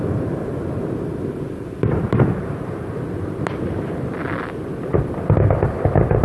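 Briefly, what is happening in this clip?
Aerial fireworks shells bursting in the distance.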